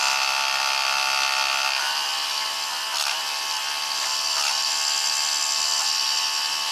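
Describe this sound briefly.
The OutIn Nano portable espresso machine's electric pump running with a steady whine, pushing water through a coffee pod to express an espresso.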